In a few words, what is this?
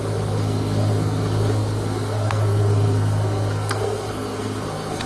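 dog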